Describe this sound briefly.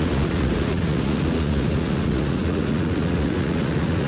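Surf breaking on a sandy beach: a steady, even rushing noise with no single wave standing out.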